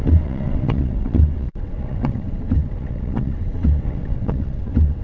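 Inside a moving car's cabin in a tropical-storm downpour: steady road and rain noise, with a regular knock about twice a second.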